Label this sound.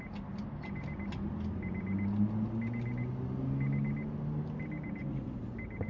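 car chime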